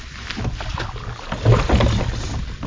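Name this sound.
fish splashing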